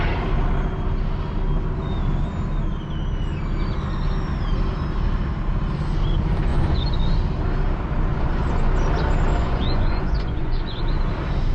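Heavy recovery truck's diesel engine running steadily as it moves off towing a car transporter, with faint high squeaks here and there.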